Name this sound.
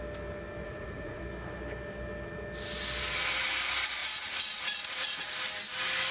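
welder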